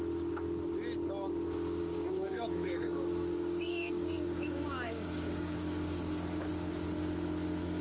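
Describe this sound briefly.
Small boat's outboard motor running at a steady speed, a constant whine over hiss.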